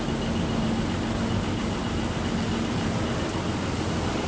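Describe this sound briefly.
Water taxi's engine running steadily under way, with water rushing along the hull.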